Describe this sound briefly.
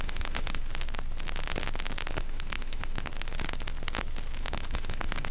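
Vinyl LP surface noise in a blank stretch of groove: a steady hiss and low hum, with irregular crackles and pops scattered throughout.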